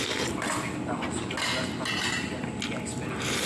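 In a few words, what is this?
spoon and bowl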